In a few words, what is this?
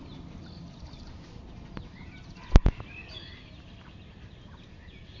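birds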